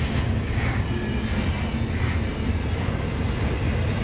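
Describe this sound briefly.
Double-stack container freight cars rolling past, with a steady, loud rumble of steel wheels on the rails.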